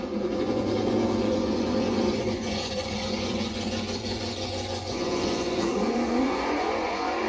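Chevrolet Nova drag car's engine holding steady revs at the line, then revving up in a rising sweep from about halfway through as the car launches away.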